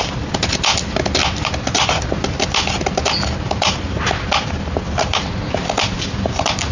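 A kitchen knife slicing through a raw purple potato and chopping down onto a cutting board, a steady series of sharp chops about two or three a second.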